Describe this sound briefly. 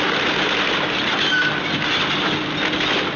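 Åkerman 610 excavator's engine running steadily while its bucket tears into a wooden house.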